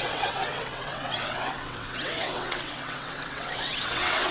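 Electric RC cars' motors whining as they are driven around a concrete bowl, the whine rising and falling in pitch several times as the throttle is worked, over the hiss of tyres on concrete.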